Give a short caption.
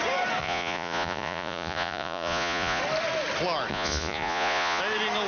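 Basketball game in a crowded arena: steady crowd noise with short squeaks from sneakers on the hardwood and a ball bouncing.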